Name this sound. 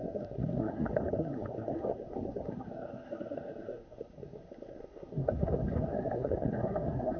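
scuba bubbles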